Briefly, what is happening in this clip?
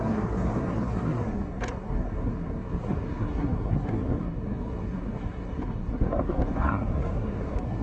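JCB backhoe loaders' diesel engines running steadily as the machines drive and work earth, with a few sharp knocks.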